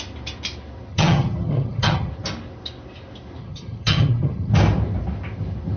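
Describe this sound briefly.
Tongue-and-groove pliers clanking and scraping against the stainless steel drain strainer and sink bowl, in irregular knocks in several clusters, as they are worked inside the drain opening to turn and unscrew the sink's drain assembly.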